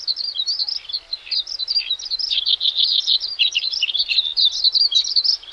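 Birds chirping: many quick, short, high calls overlapping in a steady stream.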